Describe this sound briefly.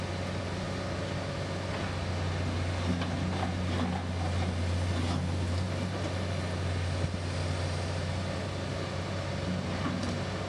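Komatsu PC228US LC excavator's six-cylinder diesel engine running steadily under hydraulic working load, a constant low hum.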